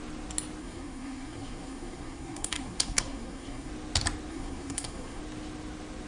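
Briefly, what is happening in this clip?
Computer keyboard being typed on in scattered, irregular keystrokes, over a steady low hum.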